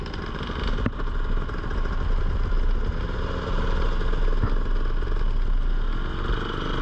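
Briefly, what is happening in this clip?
Dirt bike engine running on a trail ride, its pitch rising and falling as the throttle opens and closes, with the clatter of the bike over rough ground and a few sharp knocks.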